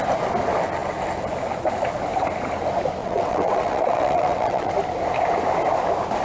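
Seawater lapping and sloshing among the concrete tetrapods at the foot of a breakwater, a steady uneven wash.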